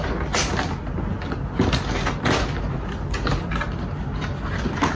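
A cardboard box being opened by hand: its flaps are pulled and rubbed, with a few sharp, irregular scrapes and snaps of the card.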